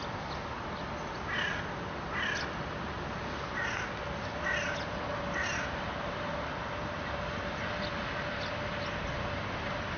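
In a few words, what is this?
crow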